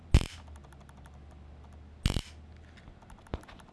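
Homemade spark-gap jammer discharging: a 6 V high-voltage step-up module, rated to 400,000 volts, arcs across a small wire bridge gap with two sharp snaps about two seconds apart, the second a short crackling burst. A fainter click follows near the end.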